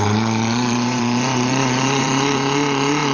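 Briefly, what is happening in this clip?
Stock Suzuki Jimny engine labouring through deep mud.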